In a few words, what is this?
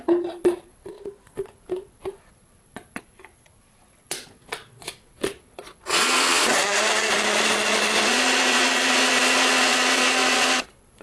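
blender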